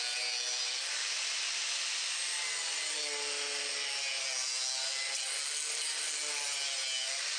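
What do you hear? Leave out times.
Corded angle grinder running with its disc against wooden pallet boards, grinding the wood. It runs continuously, its motor pitch sagging and recovering again and again as the disc bites into the wood.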